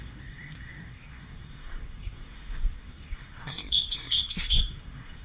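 Outdoor birdsong: faint twittering, then one bird gives three short, high calls in quick succession about four seconds in.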